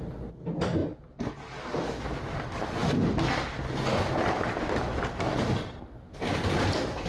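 Grease-soaked butcher paper rustling and crinkling in irregular handfuls as it is peeled back and folded off a smoked beef brisket, with brief pauses about half a second in and again near the end.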